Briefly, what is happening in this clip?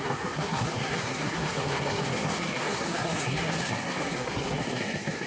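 Passenger train passing at speed.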